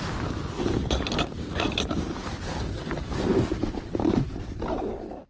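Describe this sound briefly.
Wind on the microphone with rustling and sharp clicks as a fabric tackle bag is handled and rummaged through.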